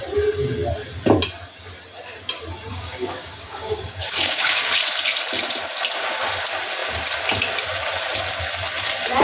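Urad dal vadas deep-frying in hot oil in a kadai. About three and a half seconds in, the sizzle jumps suddenly to a loud, steady hiss, as fresh batter meets the oil; before that it is quieter, with the soft handling of wet batter in a steel bowl.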